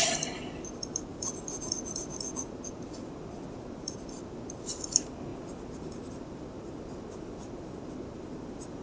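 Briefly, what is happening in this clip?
Pencil strokes scratching on paper from a Pentel GraphGear 1000 0.5 mm mechanical pencil, in quick bursts of hatching.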